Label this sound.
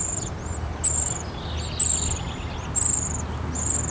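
chirp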